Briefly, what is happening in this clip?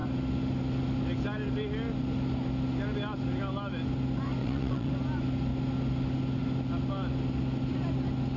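Propeller engine of a small high-wing plane droning steadily inside the cabin during the climb.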